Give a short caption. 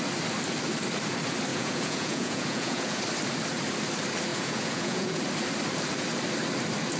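Steady rain falling on a garden's leaves, lawn and concrete patio, a soaking downpour. Under it runs a low rumble that swells now and then.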